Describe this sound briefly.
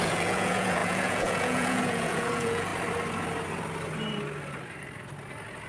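Backhoe loader's diesel engine working under load, its pitch rising and falling as it is revved.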